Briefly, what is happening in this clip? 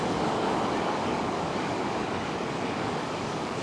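Ocean surf: a steady rushing wash of breaking waves.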